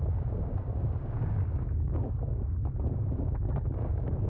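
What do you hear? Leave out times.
Strong wind buffeting the camera microphone with a steady low rumble, over waves washing against a rocky shore.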